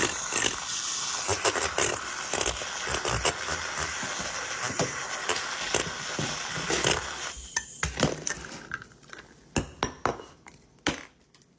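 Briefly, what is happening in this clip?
Kitchen handling sounds as an iced coffee is put together in a glass mason jar.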